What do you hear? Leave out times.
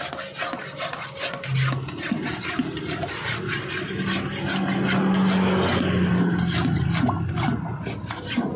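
Iron rod scraping and grating around the inside of a galvanized metal bucket as sugared shikanji water is stirred in ice, its base starting to freeze into slush.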